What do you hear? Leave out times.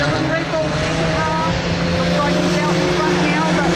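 Engines of saloon race cars running hard around a dirt speedway oval, the engine note rising and falling repeatedly as they power on and lift off.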